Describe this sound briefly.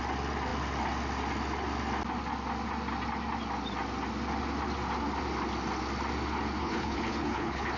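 Heavy diesel engine of earthmoving equipment running steadily, with a dense, rapid clatter.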